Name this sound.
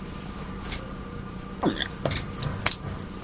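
handling noise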